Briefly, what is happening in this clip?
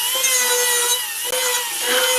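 Handheld electric planer running and shaving wood, its motor pitch dipping and recovering with each stroke of the blade.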